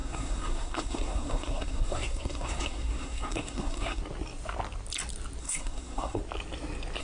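Close-up chewing of a mouthful of food, with small wet mouth clicks and smacks in an irregular patter and a couple of sharper clicks about four and a half and five and a half seconds in. A low steady hum runs underneath.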